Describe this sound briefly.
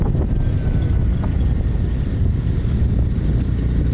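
Motorcycle riding on a rough dirt track: heavy, steady wind rumble on the microphone over the engine running underneath.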